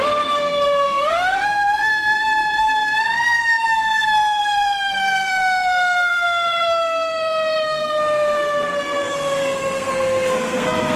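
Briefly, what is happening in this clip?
Fire truck siren wailing.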